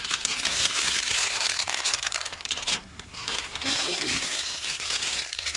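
Clear plastic wrapping being peeled off and crumpled, a loud continuous crinkling and crackling with a brief pause about halfway through.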